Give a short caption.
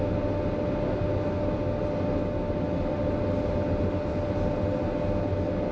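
Berlin U-Bahn H-type train running, heard from inside the passenger car: a steady rumble of wheels on track under a constant whine.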